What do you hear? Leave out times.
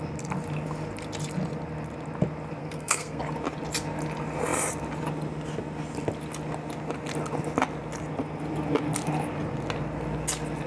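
Close-miked mouth sounds of a man eating boiled chicken and soup-soaked tamarind leaves by hand: wet bites, chewing and smacking clicks scattered throughout. A steady low hum runs underneath.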